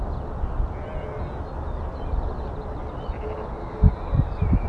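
Wind rumbling on the microphone of a camera hanging from a tethered blimp, with faint birdsong from below. A few low thumps come near the end.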